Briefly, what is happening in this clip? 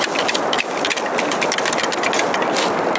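Split bamboo strips crackling, clicking and scraping against each other as a basket is woven by hand. The sharp clicks come in irregular runs over a steady background hiss.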